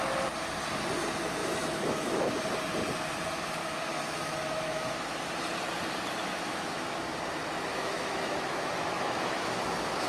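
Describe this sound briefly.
Diesel engines of a New Holland T7.245 tractor and a Hitachi Zaxis 210 excavator running steadily while the excavator loads slurry into the tractor's spreader.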